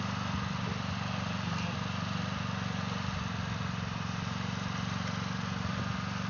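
Small portable gasoline generator running steadily at an even pitch, powering a battery tender that is charging a dead snowmobile battery.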